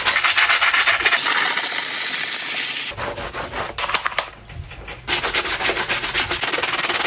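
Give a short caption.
A bristle brush scrubbing and rubbing a shoe, heard as a run of short cleaning clips.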